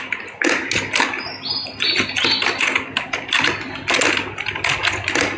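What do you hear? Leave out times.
Typing on a computer keyboard.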